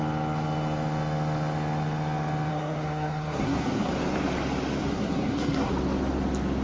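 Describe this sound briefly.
Boat motor running steadily.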